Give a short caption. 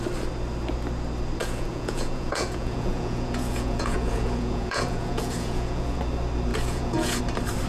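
Plastic spatula scraping and knocking against stainless steel mixing bowls while meringue is scraped out and macaron batter is folded, giving a scatter of sharp clicks and clanks. A steady low hum runs underneath.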